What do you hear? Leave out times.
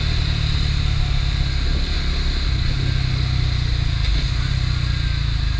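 Suzuki GSX-S150's single-cylinder engine through its stock exhaust while the bike is ridden.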